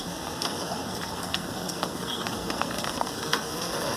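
Steady rain falling at night, a faint even hiss with scattered drops ticking close by.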